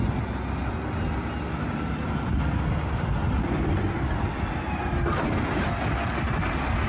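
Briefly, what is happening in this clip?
Diesel engine of a split-body automated side-loader garbage truck running steadily, with repeated sharp hisses and clanks from its air brakes and grabber arm as it works curbside trash carts.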